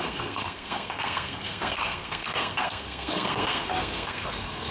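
Irregular clinks and knocks of stainless steel bowls and serving utensils being handled, with a louder clatter about three and a half seconds in.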